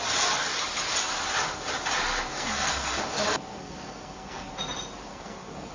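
Canister vacuum cleaner running with a loud hiss that pulses as the floor nozzle is pushed back and forth over a tiled floor. It cuts off abruptly about three seconds in, leaving quieter room sound with a few light clicks.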